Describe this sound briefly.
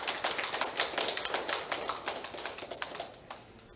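A small group of people clapping by hand: a couple of lone claps.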